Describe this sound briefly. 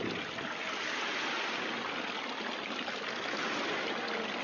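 Steady hiss of falling rain.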